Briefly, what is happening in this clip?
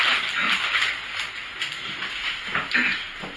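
Paper food wrapping and a cardboard takeout box rustling and crinkling as they are handled, in short uneven bursts with a few light clicks.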